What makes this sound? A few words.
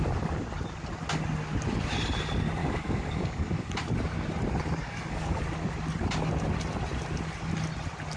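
wind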